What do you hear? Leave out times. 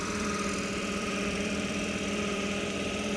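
Electric radio-controlled scale model Agusta A109 helicopter, its motor and main rotor giving a steady whine while it hovers low and touches down.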